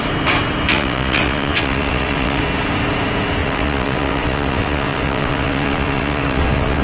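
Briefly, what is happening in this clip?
John Deere tractor's diesel engine running with a steady low hum.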